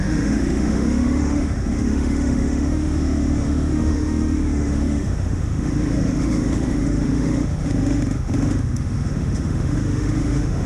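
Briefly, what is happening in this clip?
Enduro motorcycle engine running on a trail ride, heard from the rider's own bike.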